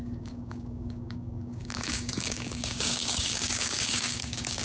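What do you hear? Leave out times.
Clear plastic zip bags of resin diamond-painting drills crinkling as they are handled and folded over.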